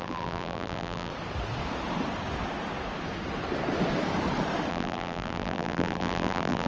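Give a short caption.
Small waves breaking and washing up a sandy shore.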